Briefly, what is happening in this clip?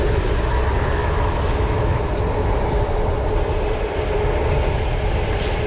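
Steady road, traffic and wind noise heard while riding a bicycle through city streets.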